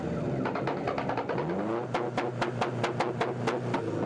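Modified Proton Satria engine being revved, its pitch climbing and falling, with a rapid run of sharp cracks, about five a second, for a couple of seconds in the middle.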